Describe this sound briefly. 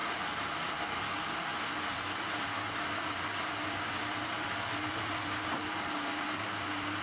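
Caterpillar knuckleboom log loader and its slasher saw running: a steady machine drone with a constant low hum and no break while logs are moved.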